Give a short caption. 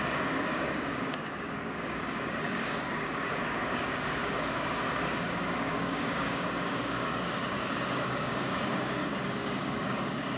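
Kenworth semi truck's diesel engine running under power as the tractor-trailer pulls away and drives past, its engine note rising and falling.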